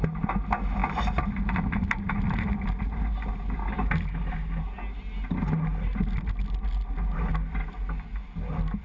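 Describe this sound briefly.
Wind buffeting the microphone over water rushing along the hull of a J80 sailboat under way.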